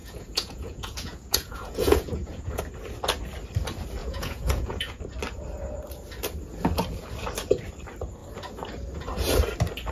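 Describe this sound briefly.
Close-miked eating sounds: wet chewing, lip smacks and the squish of rice and curry being mixed and scooped by hand, a busy run of irregular clicks.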